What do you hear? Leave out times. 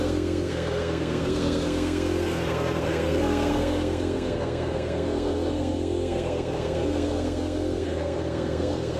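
Minibike's small engine running steadily as the bike rides along.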